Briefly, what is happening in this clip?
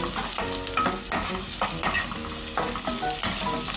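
Sliced garlic and green onion sizzling in hot oil in a nonstick wok. A wooden spatula stirs them, with frequent sharp clicks and taps against the pan.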